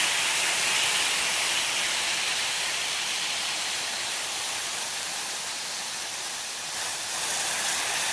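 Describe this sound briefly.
Meat sizzling on a hot grill.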